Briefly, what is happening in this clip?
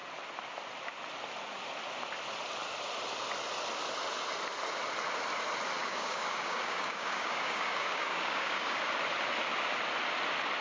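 Kananaskis River rushing over rocks at a small rapid.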